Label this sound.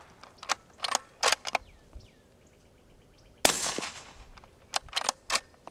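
rifle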